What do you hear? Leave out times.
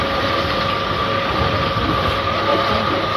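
Steady roar of a stove burner under a large steel cooking pot.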